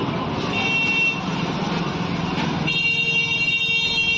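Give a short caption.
Handheld electric rotary grinder or sander running with a rough grinding noise.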